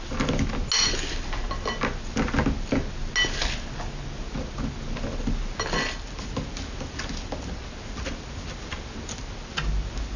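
A utensil clinking against a dish three times, each strike ringing briefly, the loudest about half a second in, as spiced onion pieces are spooned out onto the dough. Then faint soft rustles and ticks of fingers spreading the onions over the buttered dough.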